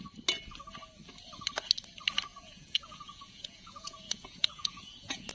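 Whole spices crackling in hot mustard oil in an aluminium karahi, with sharp clicks of a metal spatula stirring them against the pan. Behind it, a short chirping call repeats about twice a second.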